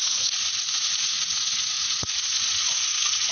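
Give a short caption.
Chicken pieces sizzling on a hot ridged grill pan: a steady frying hiss.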